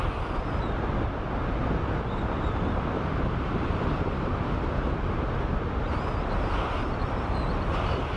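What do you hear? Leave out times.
Loud steady wind rushing over the camera microphone under an open tandem parachute, rising and falling in gusts as the canopy banks through steep turns.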